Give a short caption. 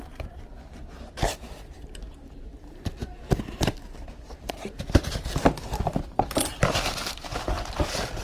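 Cardboard shipping box handled, turned over and knocked against a bench top in a string of sharp knocks.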